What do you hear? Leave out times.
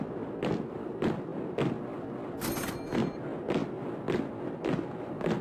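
Troops' boots marching in step.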